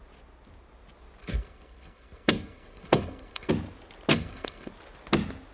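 Hand axe chopping into a felled tree trunk: six sharp blows, starting about a second in and coming roughly every half second, with a fainter knock between the last two.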